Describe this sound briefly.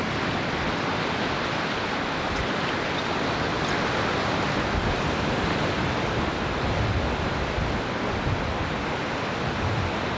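Ocean surf washing steadily onto a rocky shore, with wind buffeting the microphone in irregular low rumbles.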